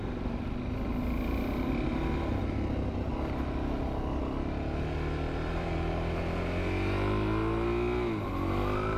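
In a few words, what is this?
motorcycle engine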